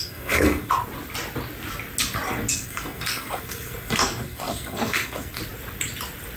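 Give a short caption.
Two people eating with metal spoons: irregular chewing, smacking and slurping.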